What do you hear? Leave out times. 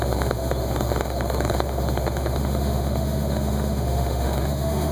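Mud-bog truck's engine heard from inside the cab, held at high revs.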